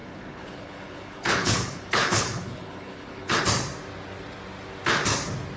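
Pneumatic brad nailer firing nails into plywood bracing, four shots each a sharp double pop with a hiss of exhaust air.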